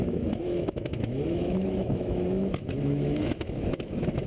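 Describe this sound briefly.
Rally car engine pulling hard through the gears, the revs climbing and dropping at each shift again and again.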